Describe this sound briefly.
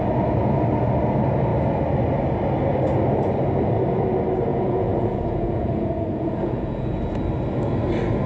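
Alstom Metropolis C830 metro train running through a tunnel, heard from inside: a steady loud rumble and rail noise.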